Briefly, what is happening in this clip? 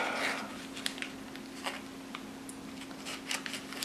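Thin plastic sample bag crinkling and rustling in the hands in short, scattered crackles as a test strip is worked into it, over a faint steady hum.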